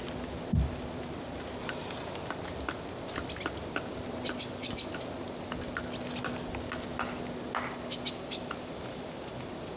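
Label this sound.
birds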